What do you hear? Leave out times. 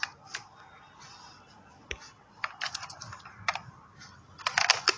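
Light clicks and rattles of a plastic toy car being handled and turned around, in several short clusters.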